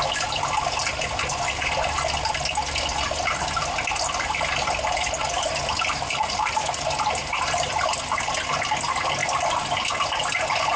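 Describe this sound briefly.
Steady trickling and bubbling of water in a crayfish tub, a continuous wash with many small splashes.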